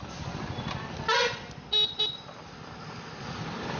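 A vehicle horn honks three times: a longer toot about a second in, then two short toots in quick succession about two seconds in, over steady traffic noise.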